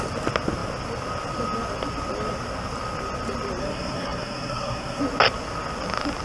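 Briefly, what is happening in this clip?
Ultrasonic leak detector probing an evaporator coil.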